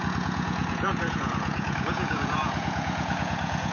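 Stationary single-cylinder flywheel engine driving a tubewell water pump, running steadily with a rapid, even beat.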